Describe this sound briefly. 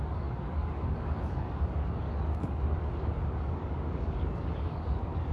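Wind rumbling steadily on the microphone at the lakeside, a low buffeting roar with a few faint ticks.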